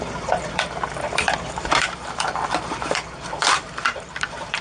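Plastic blister pack on a cardboard toy card being pulled open by hand: irregular crackles and snaps, the loudest a little past the middle.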